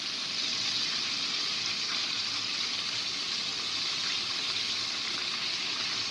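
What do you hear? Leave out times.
Flour-coated chicken pieces deep-frying in oil over a medium-to-low flame in an aluminium kadai, a steady sizzle, while the pieces are turned over with metal tongs.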